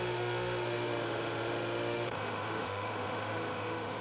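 Small petrol engine of a handheld earth auger running at high speed as it drills a post hole. Its note is steady at first, then wavers up and down from about halfway as the bit works into the soil.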